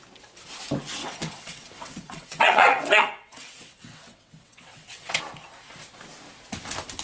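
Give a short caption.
Two German shorthaired pointers play-fighting.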